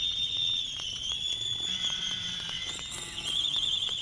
United States Minor Outlying Islands - Laysan albatross dancing ...
Laysan albatross dancing ... Sand Island ... Midway Atoll ... fur cover tennis table bat with lavalier mics ... mini jecklin disc ... sort of ..? just rocking ... background noise ... Midway traffic ...
14 March 2012